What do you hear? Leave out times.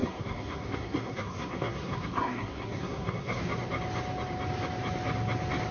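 Yellow Labrador retriever mother panting quickly and evenly, faint.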